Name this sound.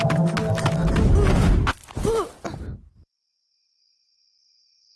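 crickets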